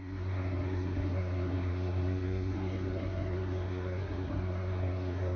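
Engine of a large telescopic crawler crane running at a steady speed, a constant low hum with a few steady tones above it, starting about a third of half a second in.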